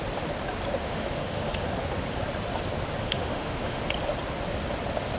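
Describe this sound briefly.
Steady, muffled hiss of river water flowing, heard underwater through a GoPro Hero 3+'s waterproof housing, with a few faint scattered ticks.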